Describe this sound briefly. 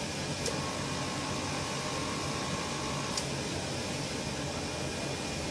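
Steady hum and hiss of an inkjet printer's machinery.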